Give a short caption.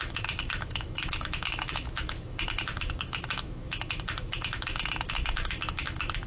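Fast typing on a custom Bakeneko60 60% mechanical keyboard: Designer Studio Graphite Gold factory-lubed linear switches on an FR4 plate, Domikey ABS keycaps, cast aluminum case with polyfill dampening.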